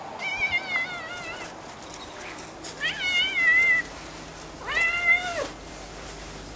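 Birman cat meowing three times, each call wavering in pitch; the second is the longest and loudest, and the third rises and falls.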